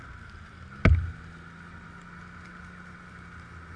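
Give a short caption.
Snowmobile running steadily under way with a heavy low rumble.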